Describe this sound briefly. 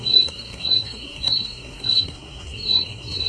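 Night insect chorus.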